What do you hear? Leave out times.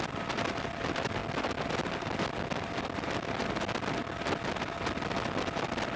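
Military helicopter rotor and turbine noise in flight: a steady rush with wind on the microphone and a faint steady whine.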